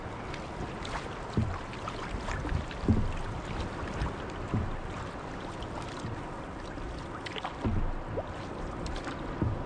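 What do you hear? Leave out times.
Open canoe being paddled at sea: wooden paddles dipping and pulling through the water, with water washing and splashing along the hull.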